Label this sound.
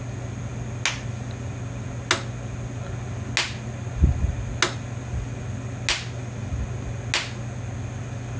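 electric fence energizer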